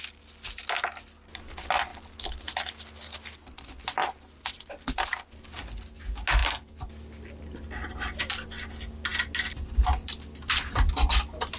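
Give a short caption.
A thin metal pick scraping and prying hardened mud off a rusted SA-26 submachine gun: irregular scratches, ticks and small crumbling clicks as clods break away.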